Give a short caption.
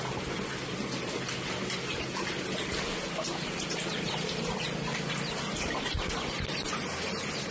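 Pigs moving about in a concrete pen: scattered small clicks and knocks over a steady hiss.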